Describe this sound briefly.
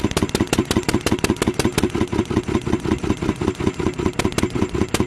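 IHC Mogul 1 hp hit-and-miss gas engine running with a rapid, even clatter of firing and valve gear. It runs way too fast and not very well.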